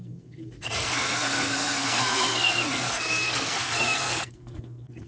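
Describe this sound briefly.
Cordless drill spinning a wire wheel against a string trimmer's metal drive shaft, wire-brushing the shaft before it is polished. The motor's whine wavers as the load changes. It stops briefly a few times.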